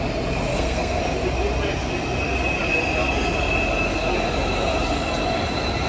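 Inside a C14 metro car on the move: a steady rumble of wheels on the rails, with a high-pitched squeal or whine that comes in about one and a half seconds in and holds to the end.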